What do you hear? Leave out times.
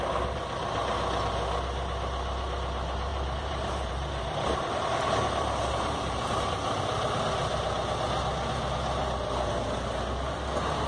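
A city bus's diesel engine idling with a steady low rumble.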